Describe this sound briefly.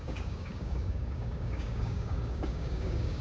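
Steady low background rumble, with a few short knocks.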